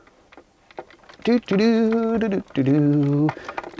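A man's voice holding two long wordless notes, like a hum, the second lower in pitch. Before them come faint small clicks as a coaxial cable connector is handled.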